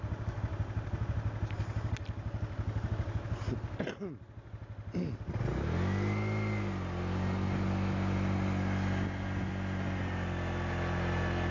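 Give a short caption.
Motorbike engine pulling away under wind and road noise.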